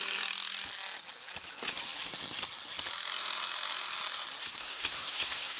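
Walking toy zebra's mechanism running: a steady, noisy whirr of small gears with rapid clicking that starts abruptly.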